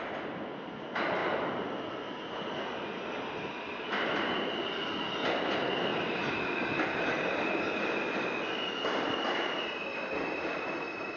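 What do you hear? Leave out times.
R160A subway train pulling into a station and braking to a stop. Its wheels rumble and click over rail joints.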